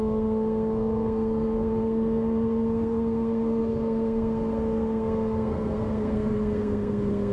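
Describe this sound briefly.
Kawasaki Ninja ZX-6R 636's inline-four engine under way.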